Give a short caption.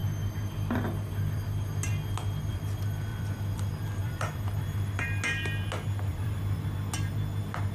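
A plastic rice paddle knocking and scraping against a stainless steel mixing bowl as rice and flaked fried mackerel are tossed together.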